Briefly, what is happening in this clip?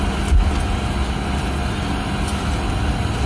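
Cabin noise of a Boeing 737-800 with its CFM56-7B engines running as it moves off from the gate.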